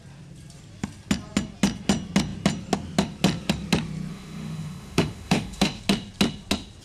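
Hammer blows on a chisel chipping at the lead terminal post of a motorcycle lead-acid battery, cleaning off the broken terminal. Quick sharp strikes, about four a second, in two runs with a short pause near the middle.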